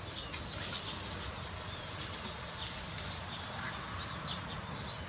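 Outdoor rural ambience: scattered short, high bird chirps over a steady low rumble.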